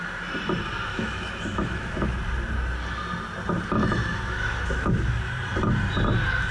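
Echoing sports-gym background: a steady crowd murmur with about ten irregular thumps and knocks, the loudest around the middle and second half.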